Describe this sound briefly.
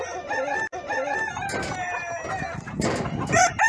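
Pavlovskaya roosters crowing again and again, the crows sometimes overlapping, with clucking between them and short bursts of wing flapping.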